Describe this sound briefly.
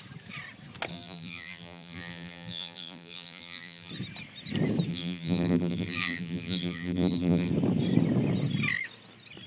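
A flock of seabirds overhead calling in many short, overlapping squawks.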